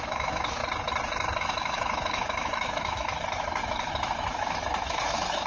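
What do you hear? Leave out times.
Heavy truck's diesel engine running at low speed as the truck crawls over a wooden plank bridge.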